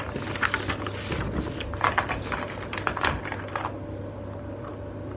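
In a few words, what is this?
beads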